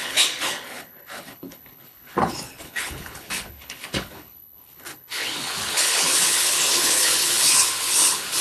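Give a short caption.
Handheld electric power tool working wood. A few scattered knocks come first.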